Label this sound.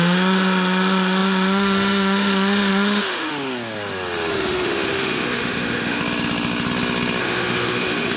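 chainsaw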